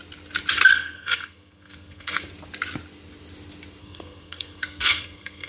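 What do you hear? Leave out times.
Mortise door lock body and its key cylinder being handled and tested with a key: scattered metallic clicks and rattles, with keys on a ring jingling.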